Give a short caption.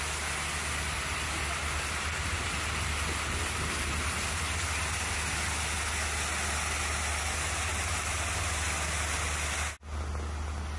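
Outdoor city street ambience.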